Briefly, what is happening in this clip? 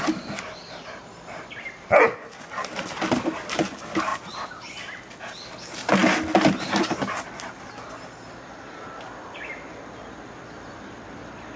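Borzois play-fighting, barking and growling in irregular bursts.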